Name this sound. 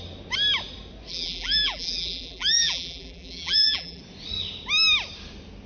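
kitten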